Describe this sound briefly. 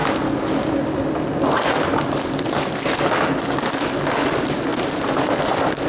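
A sterile table pack's paper peel pouch and blue sterile wrap being opened and handled.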